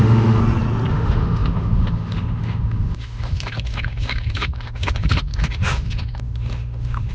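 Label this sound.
dog drinking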